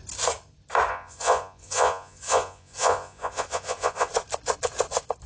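Chef's knife chopping fresh coriander on a bamboo cutting board: separate strokes about two a second, then quicker chopping at about four a second for the last two seconds.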